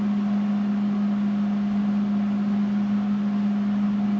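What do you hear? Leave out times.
A steady machine hum at one constant pitch, like a fan motor running.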